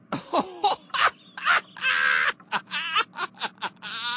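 A person laughing loudly in a run of short, choppy bursts, ending in one longer, wavering laugh that cuts off suddenly.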